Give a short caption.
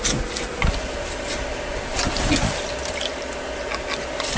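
Small clicks and taps from handling a Samsung Galaxy S22 Ultra and a plastic opening pick while its back cover is being pried open, over a faint steady hum.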